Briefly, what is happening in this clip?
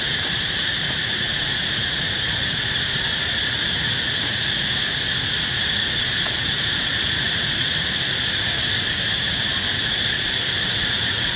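Steady insect chorus: an unbroken, high-pitched shrill drone that does not change.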